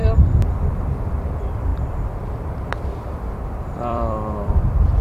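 A putter striking a golf ball: one sharp click about halfway through, over a steady low rumble. A voice calls out briefly near the end.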